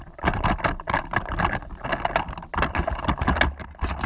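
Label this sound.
wind noise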